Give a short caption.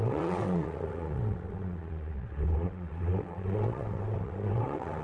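Alfa Romeo 2.4 JTD five-cylinder turbodiesel heard at the exhaust of a parked Alfa Romeo 159 fitted with a straight pipe and no DPF. It is revved up and let fall back several times.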